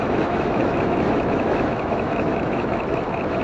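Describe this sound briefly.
A 52-volt e-bike motor running at steady speed.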